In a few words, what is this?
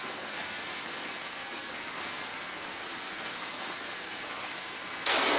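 revolver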